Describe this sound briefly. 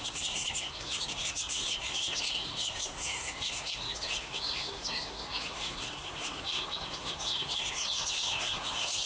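A flock of California quail feeding, giving a continual stream of short calls, many overlapping.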